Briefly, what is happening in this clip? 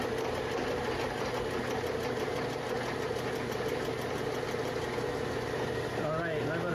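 Milling machine spindle turning a 14-inch PCD flycutter at about 600 RPM, taking a light facing cut across an aluminum Subaru engine block deck: a loud, steady machine drone with a fast regular texture, over the steady hum of the rotary phase converter that powers the mill.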